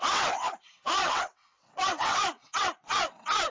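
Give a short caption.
Dog in a wire crate barking over and over, about nine loud short barks, some coming in quick pairs.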